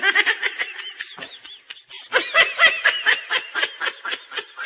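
A person giggling in rapid, high-pitched bursts, in two runs with a short break about two seconds in.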